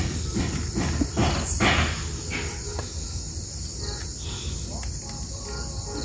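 Insects chirping steadily in a high, pulsing band, over faint soft handling noises of hands pressing a moist soil-and-chum mix onto a fishing feeder, with a brief rustle about one and a half seconds in.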